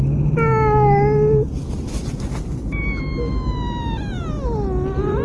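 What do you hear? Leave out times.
Stray cats squabbling at a feeding spot.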